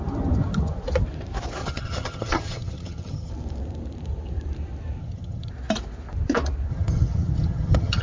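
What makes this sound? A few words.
power tool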